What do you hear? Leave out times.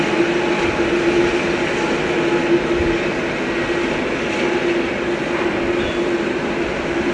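Airliner jet engines running steadily, a continuous hiss with a held low whine.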